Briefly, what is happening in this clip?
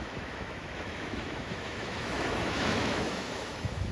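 Ocean surf breaking on a sandy beach.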